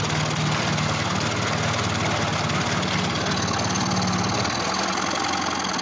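Yamaha F15 15 hp four-stroke outboard running in a test tank, a steady engine note that eases off a little near the end.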